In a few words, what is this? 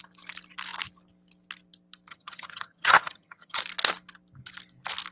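plastic packaging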